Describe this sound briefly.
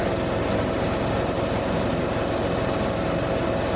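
2012 Doosan DBC 130 CNC horizontal boring mill running, with a steady mechanical hum as its rotary table turns.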